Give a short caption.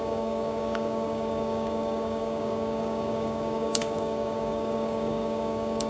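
A steady hum of several held tones.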